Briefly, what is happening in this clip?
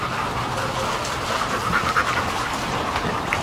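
Several Labrador retrievers panting steadily, a continuous fast breathing.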